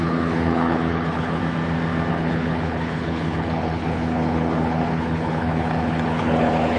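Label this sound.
engine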